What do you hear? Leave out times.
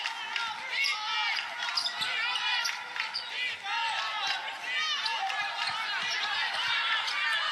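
Basketball court sounds during half-court play: many short, high-pitched sneaker squeaks on the hardwood floor, with a basketball bouncing.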